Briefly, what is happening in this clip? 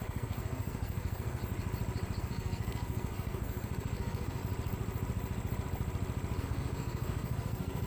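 Caterpillar 120H motor grader's diesel engine running steadily as the grader works forward with its blade down, levelling a gravel road.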